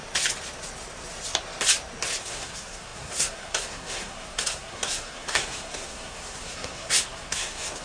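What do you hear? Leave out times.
A deck of Angel Power oracle cards being shuffled by hand: faint, irregular clicks and slaps of the cards.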